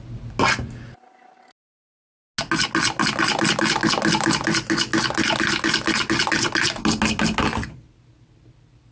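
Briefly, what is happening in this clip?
Mixing by hand in a plastic bowl: a metal whisk, spoon and fork beaten quickly through liquid and batter, making rapid clicking strokes against the bowl.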